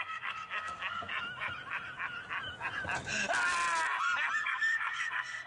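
A man laughing loudly and mockingly: a fast, high-pitched run of short "ha-ha" pulses, rising to a louder, shrill peak about three seconds in before the cackling carries on.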